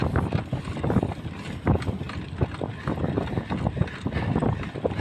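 Wind buffeting the microphone of a camera riding on a mountain bike as it is pedalled along a concrete road, an uneven rumble that gusts up and down without pause.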